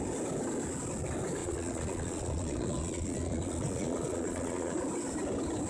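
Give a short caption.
Canadian National mixed freight train rolling past: loud, steady rumble of the cars' steel wheels on the rails.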